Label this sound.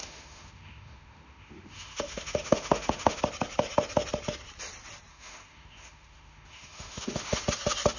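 cat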